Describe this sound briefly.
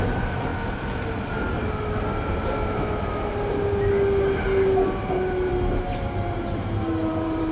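Onboard running sound of a Hankyu 8000 series train: the Toshiba GTO VVVF inverter whine slides steadily down in pitch as the train slows, over the rumble of wheels on rail, with a few sharp clicks.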